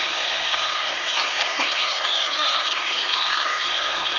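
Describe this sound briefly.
Car's engine and road sound played back sped up, so the engine drone becomes a high, wavering whine that rises and falls with engine speed.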